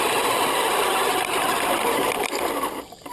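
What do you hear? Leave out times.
Axial SCX10 Honcho electric RC crawler driving over gravel and dirt: a steady motor and gear whine with constant clicking and crunching of stones under the tyres. The noise dips briefly a few times when the truck eases off.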